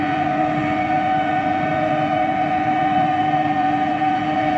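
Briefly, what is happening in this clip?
Medium-frequency induction billet heating furnace running: a steady electrical hum with held tones.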